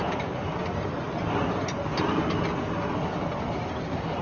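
Metal tongs clicking and scraping against a saucepan as sliced squid is stir-fried in sauce, a handful of sharp taps scattered through. Under them runs a steady rumble and hiss.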